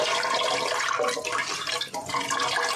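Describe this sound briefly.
Wet squelching and sloshing of a hand kneading and squeezing water-soaked grated coconut in a metal pot, pressing out the coconut milk. The sound is irregular, with small splashes and clicks.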